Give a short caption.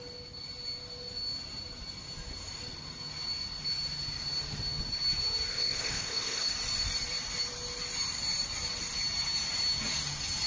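Open freight wagons of a shunting train rolling slowly past, with a steady high-pitched squeal from the wheels over the rumble of the running gear.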